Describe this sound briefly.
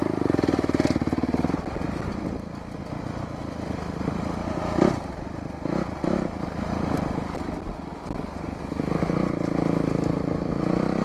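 Dirt bike engine running with revs rising and falling as the throttle is worked over rough ground, dropping back to a lower, quieter note a few times.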